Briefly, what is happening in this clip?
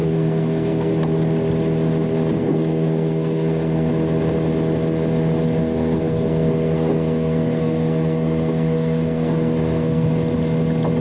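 Small outboard motor on an aluminium fishing boat running at a steady cruising speed, an even, unchanging engine drone heard from aboard the boat.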